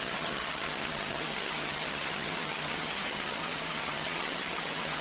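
Small waterfall pouring over rock into a pool: a steady, even rush of falling water.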